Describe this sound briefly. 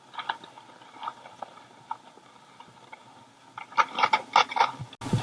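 Skis sliding up a packed-snow drag-lift track: faint crunching and scraping with scattered small clicks.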